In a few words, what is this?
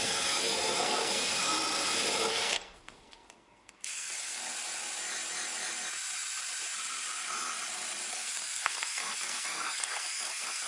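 wire brush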